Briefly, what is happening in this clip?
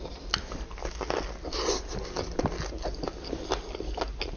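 Close-miked chewing of a breaded chicken sub sandwich: soft, irregular crunching and wet mouth clicks, with a few sharper crunches.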